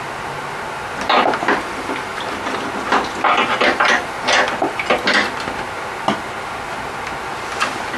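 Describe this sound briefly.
Hard plastic clattering and knocking as a lawnmower engine's plastic top shroud, with its fuel tank, is tipped and handled over a clear plastic tub to drain the last of the fuel.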